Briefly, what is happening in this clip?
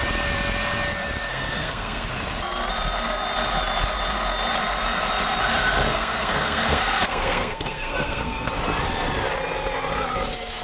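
Kubota SVL75 compact track loader's diesel engine running under load, heard from inside the cab, with a steady whine that jumps to a new pitch a few times as the machine works.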